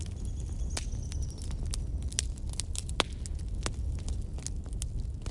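Wood fire burning in a fireplace: a steady low rumble of flames with irregular sharp crackles and pops, and a faint high whistle about half a second in.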